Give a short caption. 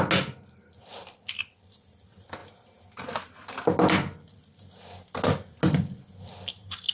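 Eggs cracked one after another on the rim of a non-stick frying pan.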